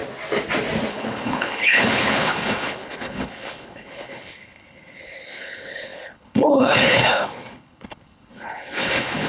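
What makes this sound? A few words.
plastic bag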